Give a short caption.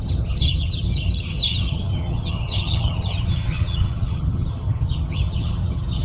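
Birds chirping in many short, quick calls over a faint low rumble.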